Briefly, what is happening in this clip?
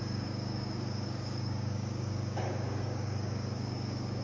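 Crane machinery lifting a packed machine on a strap.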